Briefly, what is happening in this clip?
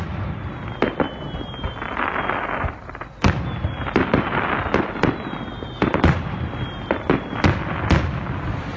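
Aerial firework shells bursting in a series of sharp bangs.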